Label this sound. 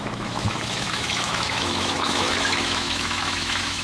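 frying fish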